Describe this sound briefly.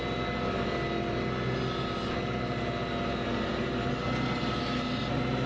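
Diesel tractor engines running hard under plowing load, first the Fiat 1380 DT.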